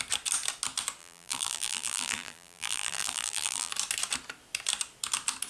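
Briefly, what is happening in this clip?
Typing on a Royal Kludge RK84 mechanical keyboard with RK Red linear switches.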